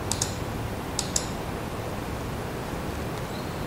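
Computer mouse clicking: a quick pair of clicks near the start and another pair about a second later, selecting an option from a drop-down menu, over a faint steady hiss.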